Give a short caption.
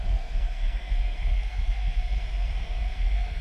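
Inflatable tube raft sliding through an enclosed water-slide tube: a loud, steady low rumble of rushing water and the raft against the tube walls, with a faint steady hum over it.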